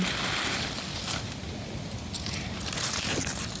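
Dry fallen leaves crinkling and rustling faintly as they are gathered by hand and dropped into a small plastic toy basket, in a few scattered crackles mostly in the second half.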